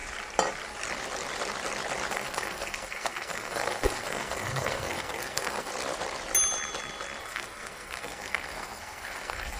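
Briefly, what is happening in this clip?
Electric hand mixer whisking a creamed butter-and-sugar mixture as the eggs are worked in, a steady whirring churn with a few sharp clicks along the way.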